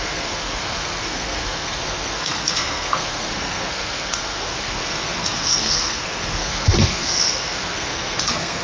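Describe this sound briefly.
Scattered computer mouse clicks, single and in quick pairs, over a faint steady hiss.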